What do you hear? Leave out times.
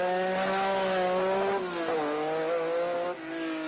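Rally car engine revving hard under acceleration.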